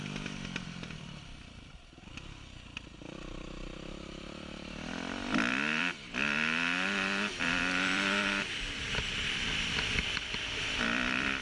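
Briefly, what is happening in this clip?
Yamaha 250cc four-stroke motocross bike engine revving under way, its pitch repeatedly climbing as the throttle is opened and falling back when it is closed.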